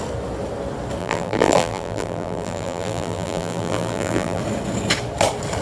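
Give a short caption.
Skateboard wheels rolling on concrete, with sharp clacks of the board.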